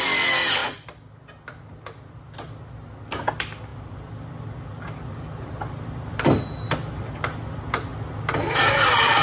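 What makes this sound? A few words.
circular saw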